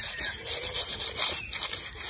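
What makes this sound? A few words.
rubbing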